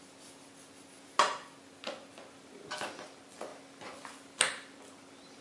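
Kitchen knife knocking against a plastic cutting board as raw chicken breast is trimmed: a handful of sharp knocks, the loudest about a second in and another about four seconds in, over a faint steady hum.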